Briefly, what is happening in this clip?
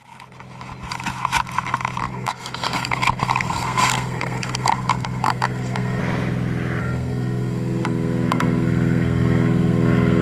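Small bush plane's propeller engine droning steadily overhead, growing gradually louder as it approaches. Scattered sharp clicks sit over the drone.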